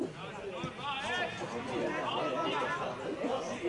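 Several overlapping voices talking and calling out at once, with a short knock about a fifth of a second in and another near the end.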